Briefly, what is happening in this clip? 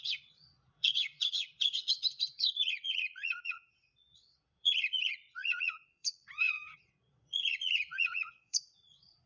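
Caged Oriental magpie-robin (kacer) singing loudly in quick succession.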